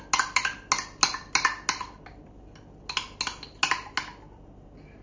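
Metal spoon clinking and scraping against the inside of a small glass tea glass while scooping out thick tahini. A quick run of sharp clinks lasts about two seconds, then after a pause comes a shorter second run.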